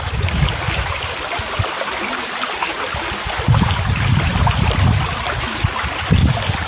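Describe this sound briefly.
A shallow river flowing steadily, a constant even rush of water.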